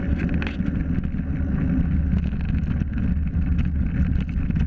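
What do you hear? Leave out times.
Mountain bike descending a dirt singletrack at speed: wind buffeting the on-bike microphone and tyre noise on the dirt.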